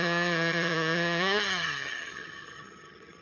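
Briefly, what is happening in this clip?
Two-stroke chainsaw cutting logs: the engine revs up again and again.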